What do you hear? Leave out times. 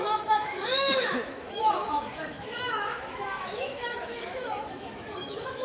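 Voices speaking stage dialogue in a large hall, with audience chatter underneath.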